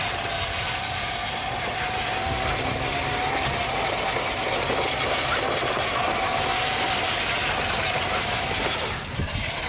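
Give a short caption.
Remote-control toy dump truck driving across sandy dirt: its small electric drive motor and gearbox give a steady whine.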